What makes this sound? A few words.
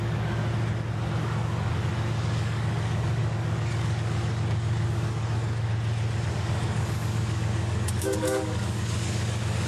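train horn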